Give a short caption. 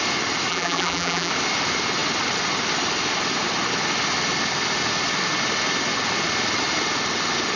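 Eurocopter EC135 twin-turbine helicopter running with its rotor turning: a constant rush of engine and rotor noise with a steady high turbine whine.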